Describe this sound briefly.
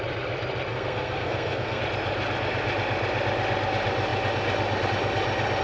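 Diesel locomotive approaching at the head of a train.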